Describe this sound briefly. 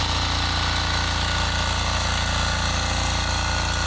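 Husqvarna 545D power tiller's engine running steadily under load as its rotating tines churn hard, compacted soil.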